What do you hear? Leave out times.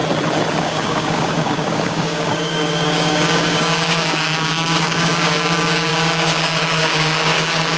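Align M480L multicopter's electric motors and propellers droning in flight, a steady hum with higher tones whose pitch wavers up and down.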